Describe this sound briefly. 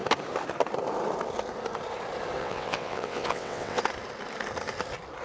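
Skateboard rolling on pavement and concrete, its wheels making a steady rolling noise. Sharp clacks of the board striking the ground come now and then.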